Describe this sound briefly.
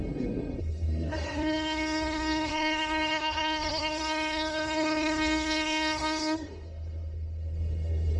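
An Indian express train running through the station at speed, its wheels clattering loudly on the rails.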